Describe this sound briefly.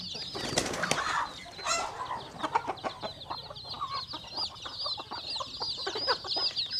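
A crowd of chicks peeping continuously in a dense, high-pitched chorus, with hens clucking underneath.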